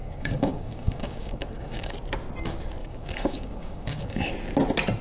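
Pliers working a small metal hose clamp off a rubber hose: faint scattered clicks and scrapes of metal on metal, with a few sharper clicks near the start and again near the end.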